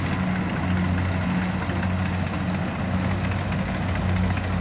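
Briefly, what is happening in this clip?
Kubota DC70 combine harvester working through standing rice: its diesel engine runs at a steady, even hum with the cutting and threshing gear turning over.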